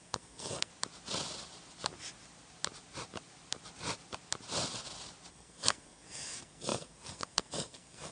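Pen tip writing Chinese characters on paper: faint, short scratches of each stroke, with sharp ticks as the tip touches down and lifts, coming irregularly stroke after stroke.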